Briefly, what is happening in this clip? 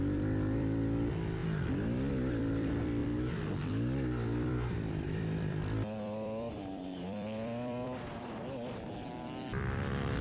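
Small single-cylinder four-stroke pit bike engine, a Honda CRF110, being ridden hard around a dirt track: its pitch repeatedly climbs under throttle and drops back through the gears and corners.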